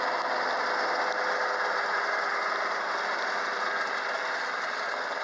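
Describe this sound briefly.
Kubota GL530 tractor's diesel engine running steadily while driving a Kobashi FM156T flail mower through the field, engine and mower together making a dense, even noise.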